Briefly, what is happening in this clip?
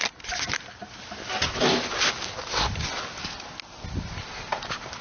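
Irregular knocks, scrapes and clatter of plastic and metal as the removed mechanical clutch fan and its plastic shroud are handled and moved, with a few dull thumps scattered through.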